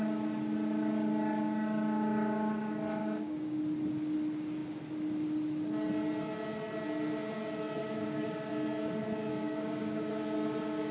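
Ferries' ship horns sounding long, overlapping blasts at two different pitches as the sister ships pass each other. The lower horn stops about three and a half seconds in; a new, fuller blast starts about five and a half seconds in and holds to the end.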